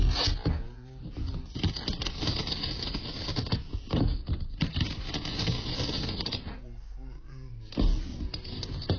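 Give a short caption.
A cat gnawing and biting at an edge: a run of small clicks and crunching scrapes from its teeth.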